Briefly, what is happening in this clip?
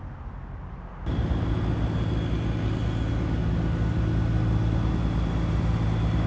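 Semi truck's diesel engine idling at close range: a loud, steady low hum.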